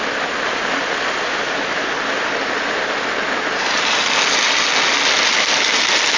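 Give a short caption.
Steady hiss of heavy rain on a small car's roof and body.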